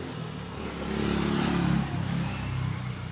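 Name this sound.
motor vehicle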